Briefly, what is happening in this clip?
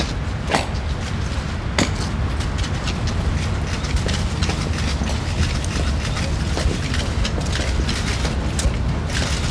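Outdoor ambience.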